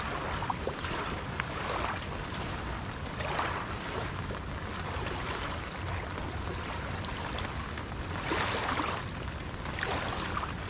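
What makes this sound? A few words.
waves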